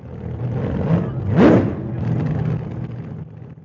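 A car engine drone that swells in, revs up once sharply about one and a half seconds in, then fades away.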